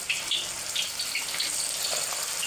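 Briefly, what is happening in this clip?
Battered cauliflower florets deep-frying in hot oil in a wok: a steady sizzle with scattered crackles and pops.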